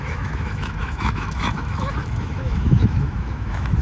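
Rottweilers running and playing on grass, with soft, uneven footfalls and a few faint clicks about a second in.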